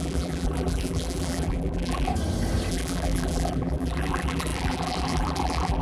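Kitchen tap running filtered water into a cup at the sink: a steady rush of running water.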